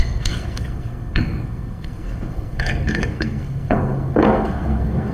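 Steel open-end wrenches clinking against the metal tubing fitting of a glycol pump as the fitting is worked loose. There are a few sharp clinks in the first second and a half and a quick cluster about three seconds in, then two louder metal knocks about four seconds in.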